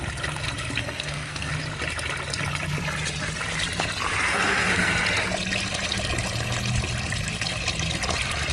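Water trickling steadily in a garden pond over a low hum, with a brief louder rush of water about halfway through.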